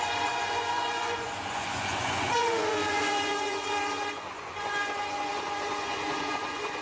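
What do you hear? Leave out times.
EMD WDP4B diesel locomotive's horn blaring continuously in several tones as the express approaches at speed.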